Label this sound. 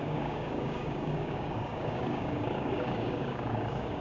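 helicopter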